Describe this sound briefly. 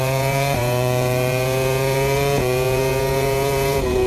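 MotoGP racing motorcycle engine heard from its onboard camera, revving hard and climbing through a series of quick upshifts.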